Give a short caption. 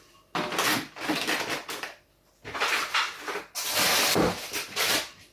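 Irregular rustling, knocks and clatter of food packaging and clear plastic fridge containers being handled and set into the fridge, in short bursts with brief pauses between them.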